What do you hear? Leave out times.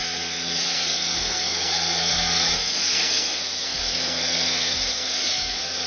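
Foam cannon on a pressure washer spraying thick snow foam onto a car's panels: a steady hiss of spray over the low hum of the running pressure washer.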